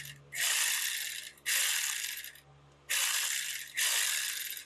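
Powered ratchet running in short bursts, driving the starter motor's mounting bolts back in: a brief spin, then four runs of about a second each.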